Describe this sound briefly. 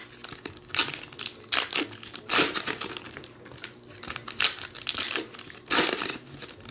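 Foil trading-card pack wrappers crinkling and tearing as the packs are ripped open by hand, in quick irregular bursts throughout.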